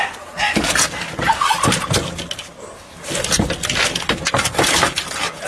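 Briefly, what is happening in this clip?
Two cats fighting: yowling and screeching in repeated bouts, with scuffling and sharp scratching clicks as they grapple on corrugated roof sheeting.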